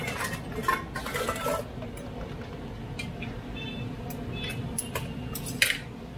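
Tea cups and a teapot clinking and clattering as they are handled, with sharp clicks scattered through and one short ringing clink about three and a half seconds in, over a steady low background hum.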